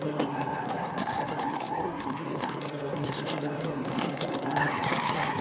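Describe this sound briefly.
Honda Jazz 1.3 four-cylinder engine pulling steadily under load at track pace.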